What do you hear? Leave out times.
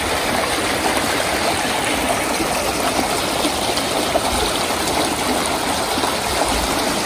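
Small shallow stream running over stones, a steady even babble of flowing water.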